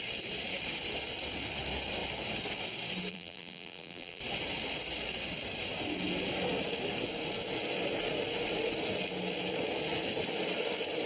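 Pork-belly-wrapped roll sizzling on a hot flat-top griddle, a steady hiss.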